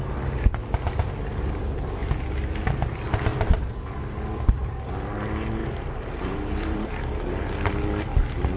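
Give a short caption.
Distant battle-reenactment ambience: a steady rumble of engines whose pitch rises now and then, with scattered gunshots and heavier bangs of explosions.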